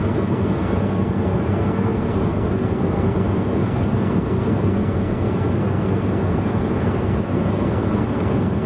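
Monte Generoso electric rack-railway car running steadily uphill, heard from on board: a continuous low running noise from the motors and rack drive.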